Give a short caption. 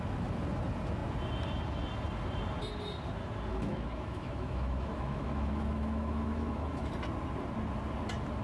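Steady street traffic noise.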